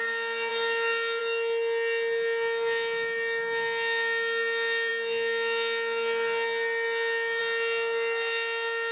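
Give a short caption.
Sentry 10V2T two-tone outdoor warning siren sounding a steady alert during a test, holding one unchanging loud chord with no rise or fall.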